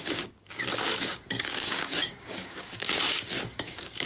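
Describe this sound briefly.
Hands squeezing and kneading slime and gel water beads in bowls.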